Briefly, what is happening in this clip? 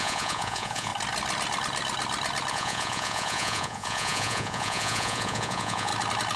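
Ford 351 V8 of a 1978 F-150 running loud and rough after a first start, revving a little unevenly.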